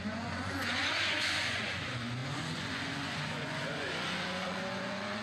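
Car engine revving hard as the tyres spin in a smoky burnout, with a loud surge of tyre noise about half a second in. The engine note climbs over the last couple of seconds.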